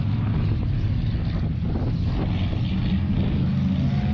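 Engines of several old cars racing around a dirt course, a steady low rumble.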